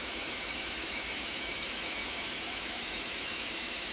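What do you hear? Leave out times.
Steady hiss of a metal fabrication shop's background machinery.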